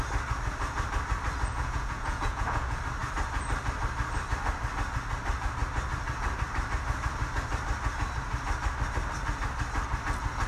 Sound effects > Other mechanisms, engines, machines
Động Cơ Nhỏ Cho Cưa Cây - Small Engine
Small engine for cut wood. Record use iPhone 7 Plus smart phone 2025.12.30 14:46
engine, machine, beat, motor